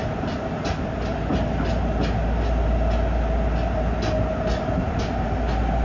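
Running sound inside a Nagoya Municipal Subway 5050 series car with Mitsubishi GTO-VVVF traction equipment: a steady rumble and hum with the wheels clicking over rail joints about two to three times a second, growing slightly louder in the second half.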